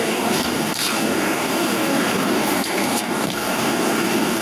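Steady background hubbub of a roadside food stall, with a few short, light clicks and rustles of handling.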